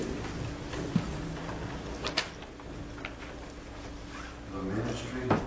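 Indistinct speech in low voices, with a few sharp knocks or clicks in between.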